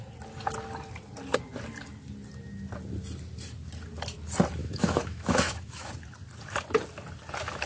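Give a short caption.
Pig offal being washed by hand in water: splashes, drips and knocks of handling in a basin.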